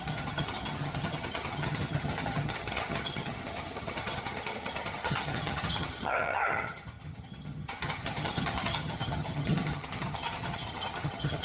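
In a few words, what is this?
puppy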